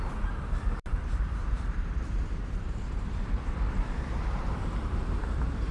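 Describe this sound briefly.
Freight cars rolling slowly across a railroad bridge: a steady low rumble of steel wheels on the rails.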